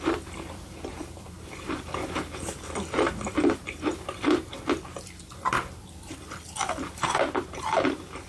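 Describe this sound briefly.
Close-up chewing of baked edible clay.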